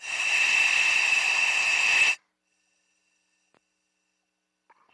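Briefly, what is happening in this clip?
A diver's breathing heard over the dive radio.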